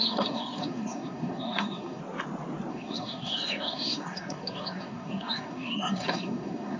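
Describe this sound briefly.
Small garden birds chirping in short, high calls, with a handful of sharp clicks scattered between them.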